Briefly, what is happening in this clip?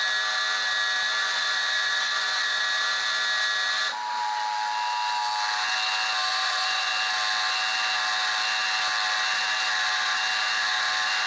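Emergency Alert System test broadcast on WBNX-TV, heard through a TV speaker.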